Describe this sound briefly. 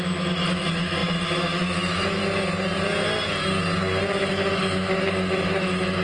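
Propellers and electric motors of a DJI Phantom quadcopter heard close up in flight, a steady, loud buzzing hum made of several stacked tones that waver slightly in pitch as it manoeuvres.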